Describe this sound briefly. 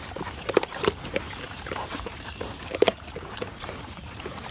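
Pigs crunching and chewing butternut shells and nut fragments from a dish: irregular sharp cracks as the hard shells break in their jaws.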